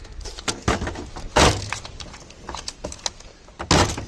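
Metal-backed monitor LCD panel being handled and set down on a worktable: a few sharp knocks and clatters, the loudest about one and a half seconds in and a quick double knock near the end.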